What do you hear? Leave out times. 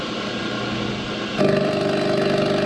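Vertical milling machine running an end mill through an aluminum Honda K24 valve cover, taking light passes.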